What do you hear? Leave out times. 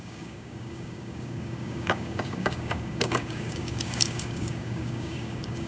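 Small metallic clicks and ticks of a steel paper clip being handled and slid into the empty corkscrew slot of a Victorinox Swiss Army Knife.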